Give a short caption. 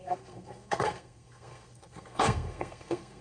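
Handling noises from cardboard and plastic action-figure packaging.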